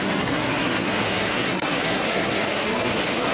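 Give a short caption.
Ocean surf washing up a sandy beach: a steady rush of breaking waves, with breeze across the microphone.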